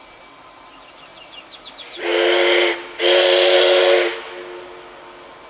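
Steam whistle of NSW 59 class locomotive 5917 sounding two blasts, a short one then a longer one. Each is a steady two-note chord with steam hiss, and the second dies away gradually as it closes.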